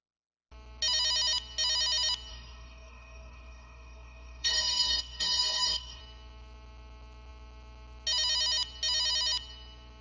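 Telephone ringing in a double-ring pattern: three pairs of short warbling trills, about three and a half seconds apart, starting about half a second in. A steady low electrical hum runs beneath the rings.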